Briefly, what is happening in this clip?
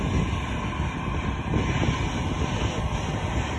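Jet engines of a StarFlyer Airbus A320 taxiing at low power.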